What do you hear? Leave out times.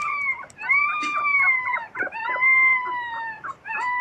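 Puppies whining and whimpering while play-fighting.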